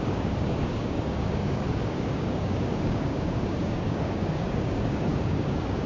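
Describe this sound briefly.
Steady rush of river water pouring through a rock canyon.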